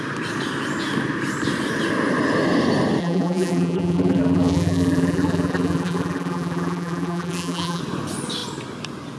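A motor vehicle's engine passing, growing louder to about four and a half seconds in and then fading, with a few short clicks later on.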